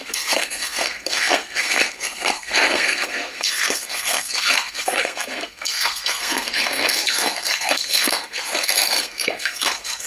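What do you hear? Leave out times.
A person crunching and chewing hard crushed ice and freezer frost, a dense run of rapid crisp crunches that does not let up.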